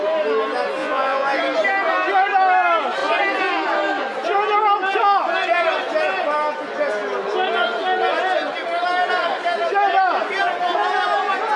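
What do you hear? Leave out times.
Many voices talking and calling out over one another: a pack of photographers shouting to the person they are photographing, the words mostly lost in the overlap.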